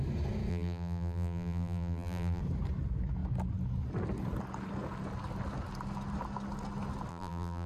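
A car driving, its engine running at a steady pitch over heavy low rumble, with a few sharp clicks along the way.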